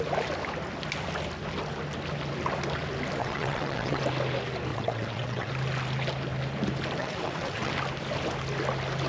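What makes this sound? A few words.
boat motor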